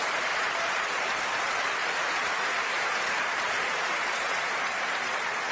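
Audience applauding steadily, dying away near the end.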